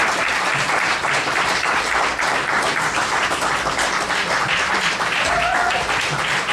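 Audience applauding: a steady spatter of many hands clapping.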